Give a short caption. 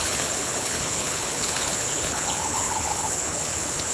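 Steady insect chorus, a continuous high-pitched trill, over a low even hiss.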